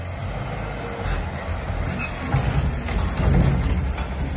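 A recycling garbage truck's diesel engine running as the truck drives up, getting louder over the last couple of seconds, with a brief high brake squeal about halfway through.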